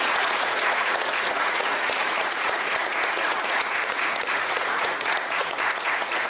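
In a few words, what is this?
audience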